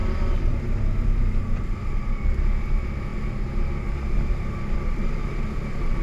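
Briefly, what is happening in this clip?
ATV engine running steadily as the machine is ridden along a snowy trail, with an uneven low rumble from the ride.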